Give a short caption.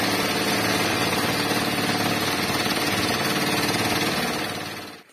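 Engine of a small outrigger fishing boat running steadily while the boat is under way.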